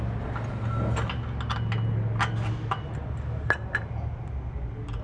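A handful of sharp metal clinks and taps, scattered irregularly, as a steel sway bar end and its pin hardware are fitted into the mount on a tractor's three-point hitch. A steady low hum runs underneath.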